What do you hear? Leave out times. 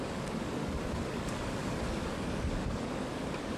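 Surf washing in a steady rush, with faint ticks scattered through it.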